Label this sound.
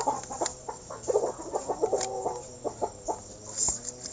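rooster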